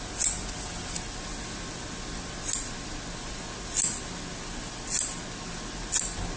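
Small scissors snipping through spun deer hair, five short crisp snips at uneven intervals, trimming the hair down to shape the head of a deer-hair fly.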